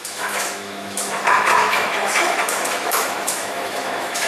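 A Labrador's claws clicking irregularly on a tile floor as the dog walks and turns, over a steady low hum. A louder short sound comes about one and a half seconds in.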